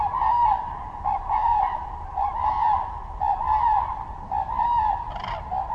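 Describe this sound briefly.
A flock of common cranes calling.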